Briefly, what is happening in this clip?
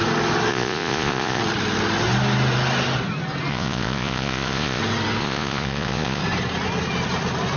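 Rammunition monster truck's engine running loud, the revs rising and falling as it drives.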